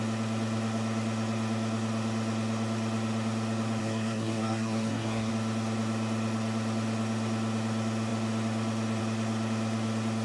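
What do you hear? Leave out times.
Hematocrit centrifuge running steadily at speed, its motor driven through a rebuilt thyristor-and-DIAC speed regulator: a constant hum and whine that holds one pitch throughout.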